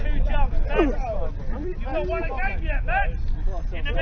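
Men's voices calling out and chatting indistinctly, over a steady low rumble.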